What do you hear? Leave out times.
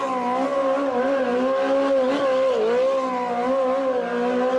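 Sport quad bike spinning donuts on tarmac, its engine held at high revs while the rear tyres squeal, making a loud, steady, wavering howl.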